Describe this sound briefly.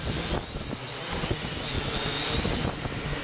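Xtreem Fly Eye quadcopter's electric motors and propellers whining, heard from the camera on the drone itself. The pitch drifts up and down as the motors speed up and slow down.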